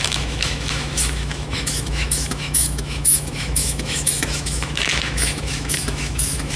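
The rubber hand bulb of a manual blood pressure cuff being squeezed over and over to inflate the cuff around the leg. Each pump gives a short squeak and puff of air, about two a second.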